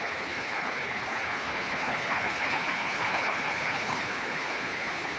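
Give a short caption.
Steady rush of water from a waterfall and stream.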